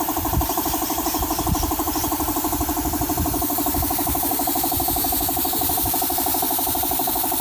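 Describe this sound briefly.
Air compressor running steadily, with a fast even pulse, under the constant hiss of an air spray gun spraying a wood finish.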